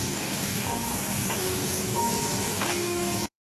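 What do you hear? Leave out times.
Food sizzling loudly and steadily on a teppanyaki griddle as a chef turns and chops chicken on it.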